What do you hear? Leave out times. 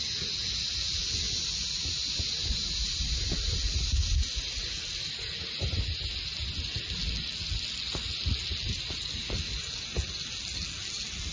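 Distant high-pitched whine of a Torpedo .19 glow engine at full power on a free-flight model climbing away. The whine grows gradually louder.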